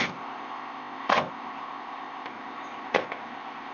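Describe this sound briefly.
Steady whirring hum like a fan or ventilation unit.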